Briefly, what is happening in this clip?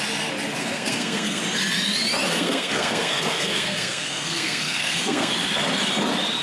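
Radio-controlled monster trucks racing on a concrete floor: motor and gear whine rising and falling with the throttle over tyre noise, with knocks as the trucks hit the ramps.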